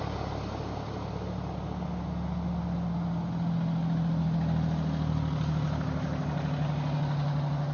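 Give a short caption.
Diesel engines of laden sand dump trucks pulling uphill as they pass close by one after another: a steady engine drone with tyre noise on the road.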